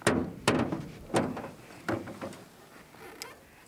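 Irregular sharp knocks and clunks, about seven in four seconds, from fishing gear being handled in a small metal boat while a tangled line is sorted out.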